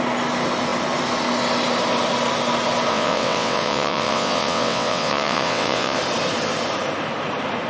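A Volvo semi-truck's diesel engine running steadily as the tractor-trailer creeps through a slow reversing maneuver. There are no reversing beeps here.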